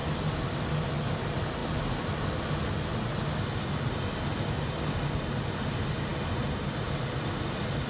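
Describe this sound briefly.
Steady cabin noise inside the cockpit of a Cessna Citation Bravo descending on approach: a deep, even rush of airflow and its two Pratt & Whitney Canada PW530A turbofans, with a thin high whine over it.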